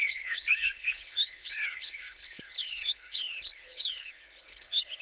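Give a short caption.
Crickets chirping in a steady, even pulse, with many small birds calling over them in quick falling chirps that come thickest in several flurries.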